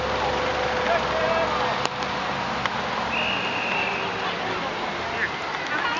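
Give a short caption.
Open-air ballgame sound: players shouting across the field, faint and scattered, over a steady rush of wind on the microphone.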